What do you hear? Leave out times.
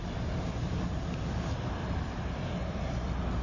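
Road traffic heard from a car in slow street traffic: steady engine and tyre noise.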